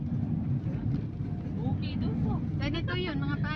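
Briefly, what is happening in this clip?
Steady low road and engine noise of a moving vehicle heard from inside it.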